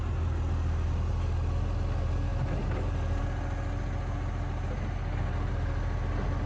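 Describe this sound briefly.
Dennis side-loading garbage truck's engine idling and pulling forward between bin lifts, with a few short knocks from the lifting arm and bins.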